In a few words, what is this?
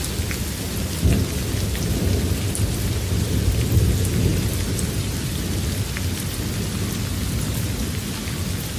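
thunderstorm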